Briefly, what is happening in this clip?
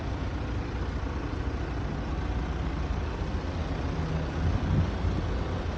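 Steady vehicle rumble of an Isuzu Elf minibus's diesel engine.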